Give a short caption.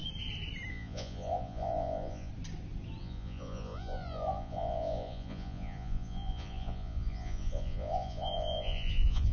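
Birds calling outdoors.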